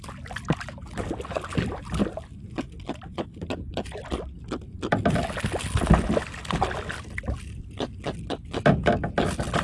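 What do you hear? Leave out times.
Water splashing beside a kayak as a small hooked fish thrashes at the surface and is grabbed by hand, with irregular knocks and taps on the hull.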